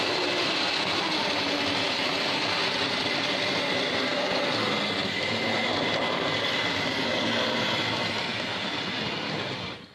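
Hornby OO-gauge model trains running on the layout's track: the steady whine of the locomotive motors over the clatter of the wheels on the rails. The sound stops abruptly about nine and a half seconds in, leaving only faint small ticks.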